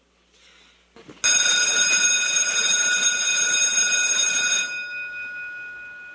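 Electric school bell ringing: it starts abruptly about one and a half seconds in, rings loud and steady for about three and a half seconds, then stops and its tone dies away.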